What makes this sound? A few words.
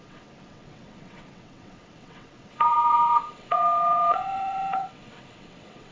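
radio scanner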